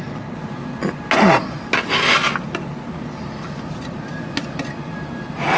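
A few short scraping and rubbing strokes with a click or two: a metal scraper pushing chopped celery and parsley across a cutting board into a mixing bowl.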